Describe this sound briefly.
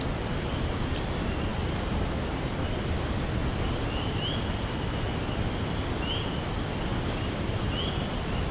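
Distant night chorus of frogs.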